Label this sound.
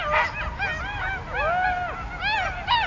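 jackal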